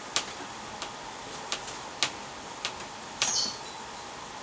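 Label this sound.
clicks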